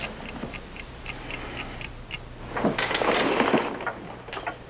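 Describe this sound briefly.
A clock ticking at a steady even rate.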